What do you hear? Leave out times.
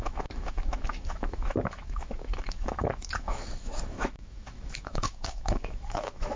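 Close-miked biting and chewing of chocolate-coated ice cream bars, the hard chocolate shell crunching and crackling in many crisp snaps.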